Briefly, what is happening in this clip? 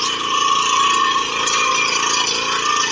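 Engine of a 7 hp rotary tiller (power weeder) running steadily, with mechanical rattle.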